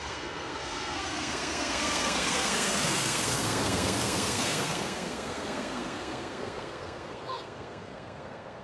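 Boeing 787 airliner on final approach passing low overhead. The jet engine noise swells to a peak about three seconds in, with a swirling, sweeping tone as it goes over, then fades as the plane moves away toward the runway.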